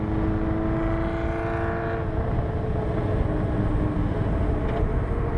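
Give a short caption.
Motorcycle engine running at road speed, heard from a camera on the moving bike together with wind and road noise.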